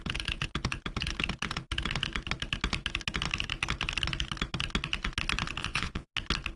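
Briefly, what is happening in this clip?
Rapid, continuous typing on a stock Bakeneko60 aluminium-case keyboard with ePBT keycaps and Chosfox Hanami Dango green tactile switches (JWK-made, nylon housings, 67 g springs), with all sound dampening removed. Dense keystroke clicks with a few brief pauses.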